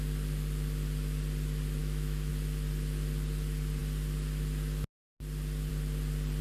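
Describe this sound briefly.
Steady electrical mains hum with hiss, picked up by the nest-box webcam's audio, unchanging throughout.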